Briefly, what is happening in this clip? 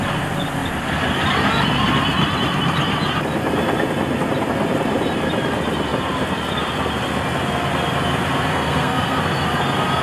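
Heavy diesel earthmoving machinery at work: engines running under load, their pitch rising and falling.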